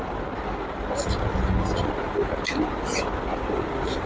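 Close-up mouth sounds of a person eating rice and pork by hand: chewing with wet lip smacks and short sharp mouth clicks, one louder click about two-thirds of the way through.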